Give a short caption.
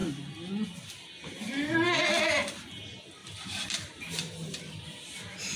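Totapuri goat bleating.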